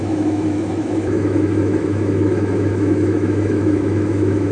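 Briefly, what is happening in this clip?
Siemens front-loading washing machine running a wool 40° program: a steady motor and drum hum with a light wash of water noise.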